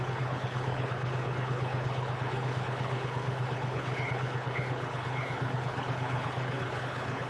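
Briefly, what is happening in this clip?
Small diesel shunting locomotive's engine running at a steady note with a regular throb, as the locomotive draws a carriage slowly along the track.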